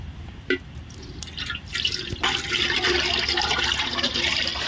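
Groundnut oil poured from a container into a large frying wok: a single knock about a second in, then a steady splashing pour from about two and a half seconds in.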